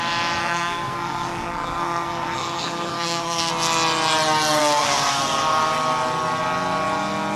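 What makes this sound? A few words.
model airplane engine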